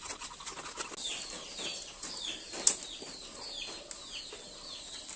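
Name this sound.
bird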